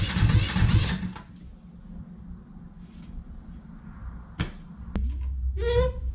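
Two-cylinder Perkins diesel being cranked over on its starter with a rhythmic chugging that fails to catch and stops abruptly about a second in; the owner suspects a pump problem. Two sharp clicks and a short vocal sound follow near the end.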